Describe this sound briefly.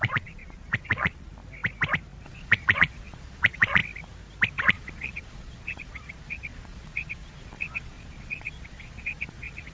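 Game-bird calls.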